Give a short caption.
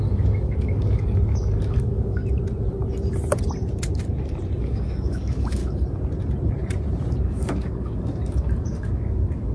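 Water lapping and dripping around a floating dock over a steady low wind rumble, with scattered faint ticks.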